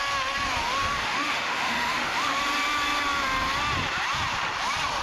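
Stihl top-handle chainsaw running at high speed while cutting through an OSB roof board. Its whine dips in pitch several times as the chain bites and then recovers.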